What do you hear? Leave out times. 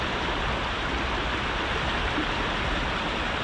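Steady rushing of flowing river water, an even unbroken hiss.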